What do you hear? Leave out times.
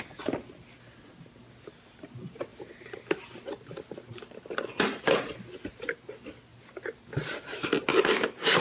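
Product packaging being handled and opened by hand.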